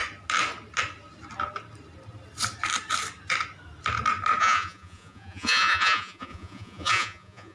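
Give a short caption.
Small kitchen knife slicing through fresh okra on a cutting board: a dozen or so short, crisp cuts and scrapes at uneven intervals.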